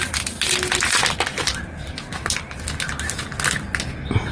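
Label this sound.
plastic bag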